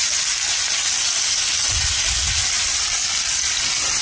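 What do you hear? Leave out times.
Ribeye and roast beef sizzling on the grill grate of a Ninja Woodfire outdoor grill.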